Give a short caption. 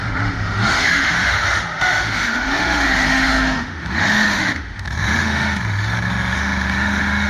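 Mega truck engine revving hard several times, its pitch climbing and falling.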